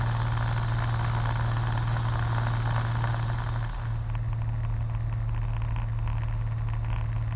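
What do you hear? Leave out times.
Light aircraft's engine and propeller droning steadily, heard from inside the cockpit.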